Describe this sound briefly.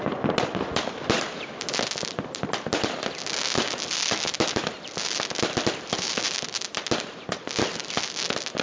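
Fireworks and firecrackers going off in a dense barrage: many sharp bangs and crackles overlapping without a break.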